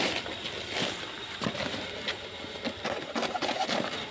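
Woven plastic sack rustling as it is cut and pulled open with a knife. There is a burst of rustling at the start, then several sharp clicks and snaps in the second half.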